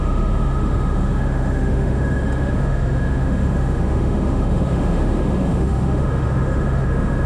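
Airbus H125 (AS350 B3) helicopter running, heard from the cockpit: a steady low rotor rumble under a constant high turbine whine.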